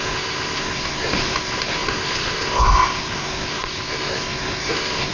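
Night bush ambience at a waterhole: a steady hiss with scattered faint chirps and ticks. A short falling animal call sounds once, about two and a half seconds in, and a sharp click comes a second later.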